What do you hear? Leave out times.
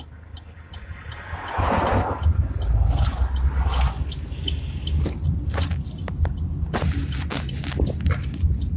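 Inside a car.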